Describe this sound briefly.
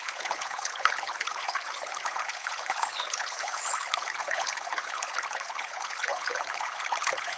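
Shallow rocky stream trickling steadily over stones.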